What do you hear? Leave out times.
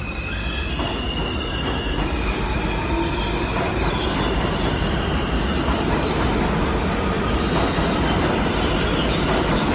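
An R160 New York City subway train pulling out and accelerating.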